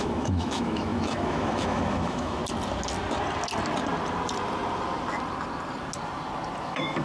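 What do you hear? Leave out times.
Scattered small clicks and clinks of tableware and food containers being handled during a meal, over a steady low background noise.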